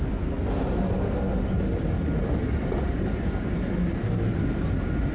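Underground railway station platform ambience: a steady low rumble that grows louder about half a second in, with a few faint clicks.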